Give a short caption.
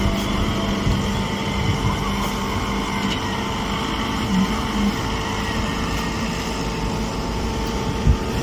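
Steady machine hum from a running hydraulic baler and its motor-driven pump.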